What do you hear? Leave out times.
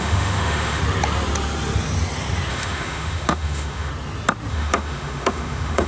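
Large kitchen knife chopping through an eel onto a wooden tree-stump block.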